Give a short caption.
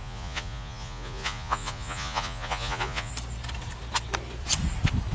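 Dry twigs and leaf litter crackling and snapping underfoot in irregular sharp clicks that come thicker as it goes.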